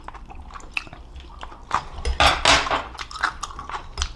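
Eating at the table: chewing, with a metal spoon and steel chopsticks clicking against ceramic bowls in short scattered ticks. About two and a half seconds in comes a brief, louder noise of about half a second.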